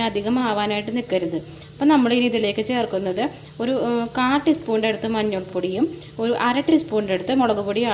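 Sliced onions sizzling in hot oil in a frying pan, a faint steady hiss, with a woman's voice talking loudly over it in short phrases.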